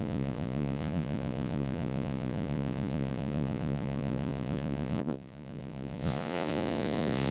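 A 1979 International Scout's 345 V8 idling steadily through Thrush glasspack mufflers, then revved once about six and a half seconds in and falling back toward idle. A short knock comes just before the rev.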